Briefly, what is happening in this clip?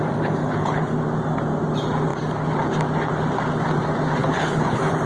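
Spoon stirring a watery slime mix in a plastic mixing bowl, with irregular light clicks and scrapes as it knocks against the bowl, over a steady background hum and noise.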